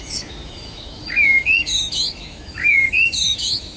Saint-Martin-le-Vinoux, France - Dawn chorus
We are sleeping outside, in the garden of an abandoned house, partially destroyed because of a large collapse into the underground mine. Before waking up, I recorded the dawn chorus. At the end of the recording, the clock is ringing, it's time to wake up.